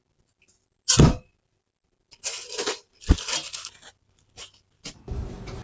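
A single loud thump, then plastic cling film crinkling as it is pulled and stretched over the dough, with a short knock in the middle. A few faint clicks follow.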